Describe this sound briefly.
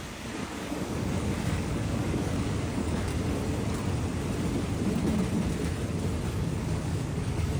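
Diesel-hauled passenger train running along the line, heard from an open coach window: a steady, loud rumble of wheels on rail and rushing air.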